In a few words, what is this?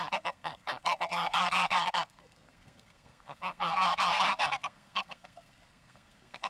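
goose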